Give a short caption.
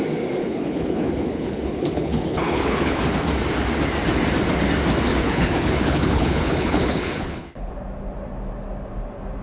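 Low-floor light rail tram running: a steady rumble of wheels on rail with a faint, steady high whine.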